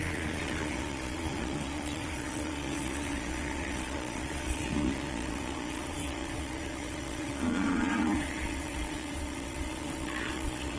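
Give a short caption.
Vehicle engine noise.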